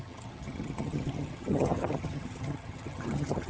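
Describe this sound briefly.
Wind buffeting the microphone in uneven gusts while riding in an open buggy along a wooden jetty, with a couple of knocks from the ride.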